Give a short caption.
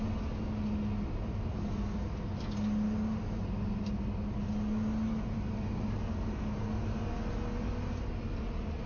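BMW race car's engine heard from inside the cabin under hard acceleration.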